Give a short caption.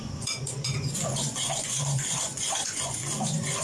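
A spoon stirring custard powder into milk in a glass bowl, clinking rapidly against the glass.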